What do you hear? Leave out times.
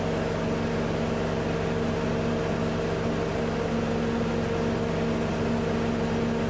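Melag Vacuclav benchtop autoclave running a cycle.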